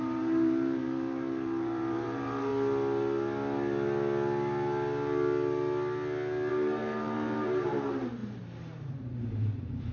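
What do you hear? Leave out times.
Polaris RZR Pro R's 2.0-litre four-cylinder engine, fitted with an EVO header and muffler, pulling at full load on an engine dyno: its pitch climbs steadily past 8,600 rpm.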